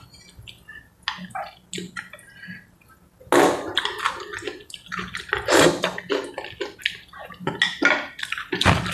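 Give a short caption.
Close-miked eating of chicken noodles.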